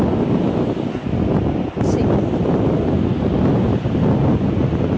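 Wind buffeting a clip-on microphone, a loud, unsteady rumble. Near the end a brighter hiss joins in.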